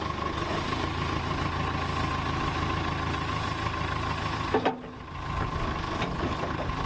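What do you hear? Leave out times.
JCB telescopic handler's diesel engine running steadily.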